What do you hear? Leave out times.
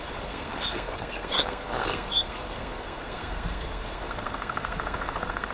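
Small wild birds chirping and calling over a soft outdoor hiss.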